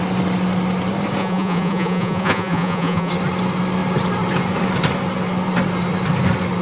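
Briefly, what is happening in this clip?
Hyundai crawler excavator's diesel engine running steadily with a constant low drone while the machine digs into a rocky hillside, with scattered knocks of the bucket against rock and stones.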